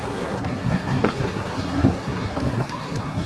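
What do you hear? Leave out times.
Street ambience.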